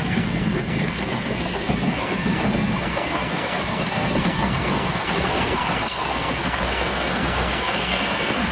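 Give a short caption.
An engine running steadily.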